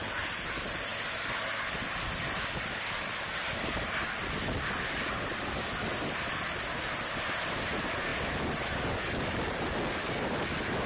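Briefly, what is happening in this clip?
Steady wind rushing on the microphone, mixed with surf on the rocks and the drone of a sea-rescue helicopter hovering offshore.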